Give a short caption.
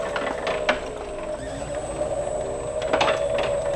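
Motor-driven letterpress platen press running.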